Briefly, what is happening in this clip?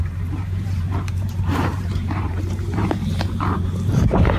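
A horse nosing at the microphone, with small rustles and clicks.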